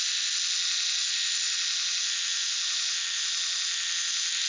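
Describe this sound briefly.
Small electric nose, ear and eyebrow grooming trimmer running without a break with a high-pitched whir, used to clean up eyebrow hairs; it sounds intense.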